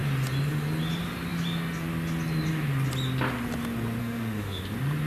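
A low engine drone that slides down in pitch and back up several times. Short high bird chirps come every second or so over it.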